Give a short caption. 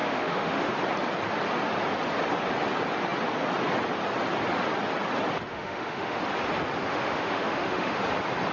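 Shallow river rapids rushing and churning over boulders, a loud, steady noise of white water.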